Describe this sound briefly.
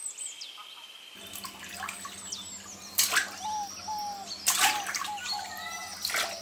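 Birds chirping in many short, quick notes throughout.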